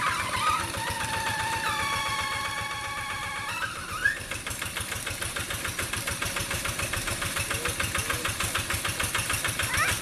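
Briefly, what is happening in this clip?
Single-cylinder diesel engine of a Quick G1000 two-wheel hand tractor running steadily with a rapid chugging beat as the tractor drives its cage wheels through a flooded rice paddy.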